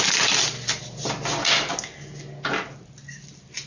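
Tarot cards being shuffled by hand: a quick patter of card flicks in the first second, a sharp snap near the middle and another about a second later, then it quietens.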